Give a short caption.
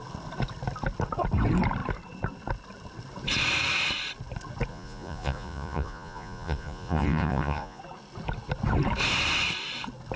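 A scuba diver breathing through a regulator underwater.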